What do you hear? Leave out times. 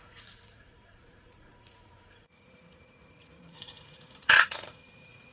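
Shell being peeled by hand off a hard-boiled egg, with faint crackles and small clicks.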